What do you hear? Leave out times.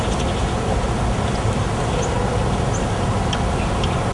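A few sparse, faint clicks and ticks as hands work the wires loose from an outdoor light fixture at its junction box.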